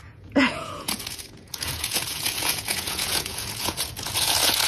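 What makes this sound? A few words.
plastic wrapper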